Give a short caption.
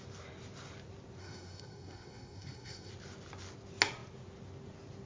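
Chef's knife slicing silver skin off a raw flank steak on a wooden cutting board: faint scraping and squishing as the blade slides along the meat and the strip is pulled away.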